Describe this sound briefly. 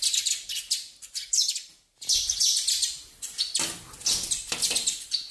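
House sparrows chirping in a rapid, continuous stream of short high chirps.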